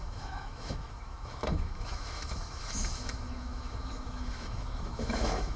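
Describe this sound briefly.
Things being shifted around by a gloved hand in a truck's cargo area: a few dull knocks and clunks.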